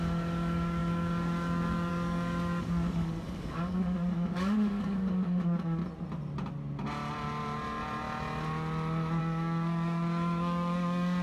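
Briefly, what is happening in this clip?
Race car engine heard from inside the car at speed. The note drops and wavers as the car slows for a corner.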